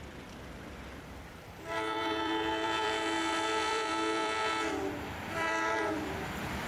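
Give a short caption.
KAI diesel locomotive sounding long warning horn blasts while its train passes at speed.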